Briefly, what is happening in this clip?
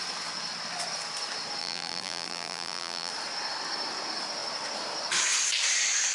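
Insects, crickets or cicadas, keeping up a steady high-pitched buzz.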